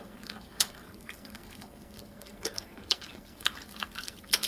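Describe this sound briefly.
Close-miked eating: crisp fried chicken being pulled apart and chewed, with scattered crackles and clicks and some light jingling of metal bangles and rings.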